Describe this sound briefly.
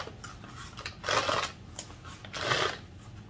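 A Gamma Seal spin-on plastic lid being screwed onto its ring on a five-gallon plastic bucket.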